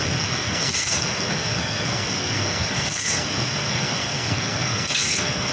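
A man's breathing close to the microphone: three hissy breaths about two seconds apart, over a faint steady high whine.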